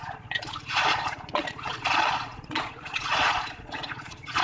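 Hands splashing and sloshing through shallow muddy water in irregular bursts while groping for fish in the mud, over a faint steady low hum.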